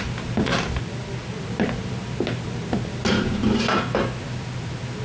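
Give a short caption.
A run of sharp knocks and clinks.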